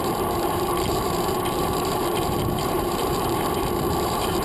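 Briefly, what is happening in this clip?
Steady rumble of a mountain bike rolling along a paved trail: tyre and wind noise picked up by a handlebar-mounted camera.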